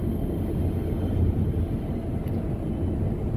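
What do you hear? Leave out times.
Bombardier R142 subway train running at speed, heard from inside the car: a steady, loud low rumble of wheels on rail.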